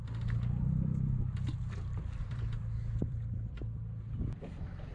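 A fishing boat's engine running with a steady low hum that weakens about four and a half seconds in, with scattered light clicks and knocks on top.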